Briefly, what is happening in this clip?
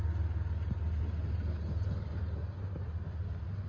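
Diesel-hauled freight train approaching and passing at speed: a steady low rumble from the GE ET44AH and ES40DC locomotives' diesel engines.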